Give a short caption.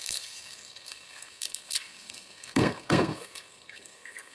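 Hand food preparation on a wooden cutting board: faint rustling and small clicks as kaffir lime leaves are torn and garlic cloves peeled.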